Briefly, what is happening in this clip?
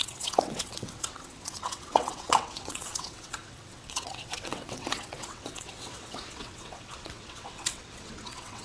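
Dog chewing and biting pieces of stir-fried meat: soft, irregular bouts of quick wet smacks and crunches.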